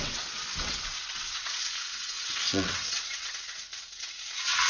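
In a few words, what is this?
frying pan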